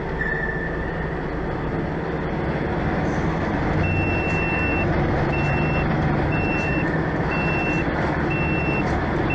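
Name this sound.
reversing alarm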